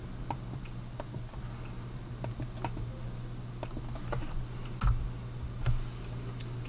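Computer mouse clicks and keyboard key presses: about a dozen short, scattered clicks, the loudest about five seconds in, over a faint steady low hum.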